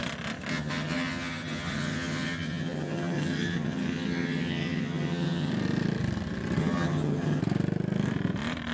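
Several motorcycle engines running together, revving up and down as the bikes pull away one after another.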